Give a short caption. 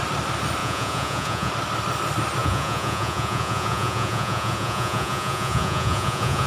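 A motor running steadily with a constant hum.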